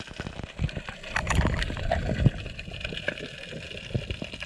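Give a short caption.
Muffled underwater water sound as heard by a submerged camera.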